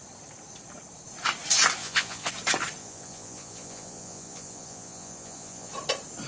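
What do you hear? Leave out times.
Adjustable twisting wrench clicking and clanking against a red-hot steel bar clamped in a steel bench vise as the bar is twisted, in irregular clusters of sharp metal knocks.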